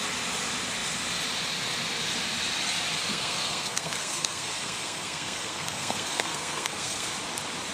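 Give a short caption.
Heavy rain falling steadily, a dense even hiss.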